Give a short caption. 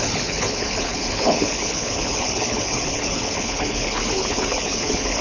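Pot of rice parboiling in spiced water on a gas stove: a steady hiss of boiling with a few faint clicks and taps.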